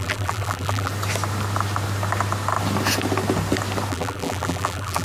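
A cat's paws shifting on a laptop keyboard, with irregular light clicks and taps of keys and plastic under its weight, over a steady low hum.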